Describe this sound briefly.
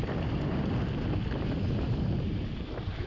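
Wind buffeting the microphone of a mountain bike riding a rough dirt trail, with constant rattles and knocks from the bike over the bumps.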